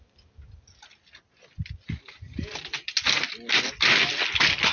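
Irregular crackling and rustling: scattered clicks at first, becoming dense and near-continuous about three seconds in.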